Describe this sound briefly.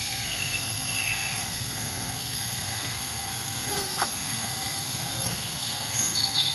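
Outdoor ambience.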